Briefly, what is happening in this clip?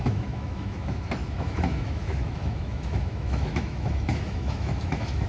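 Freight train rolling past: a steady low rumble of steel wheels on rail, with irregular clicks as the covered goods wagons pass over the rail joints.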